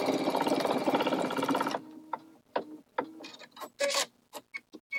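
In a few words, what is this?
embroidery machine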